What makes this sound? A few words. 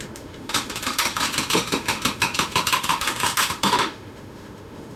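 simmering pan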